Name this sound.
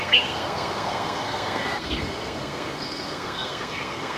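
ambient noise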